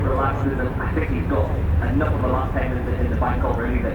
moto three free practice three ... copse corner ... olympus ls 14 integral mics ...
England, United Kingdom, 28 August 2021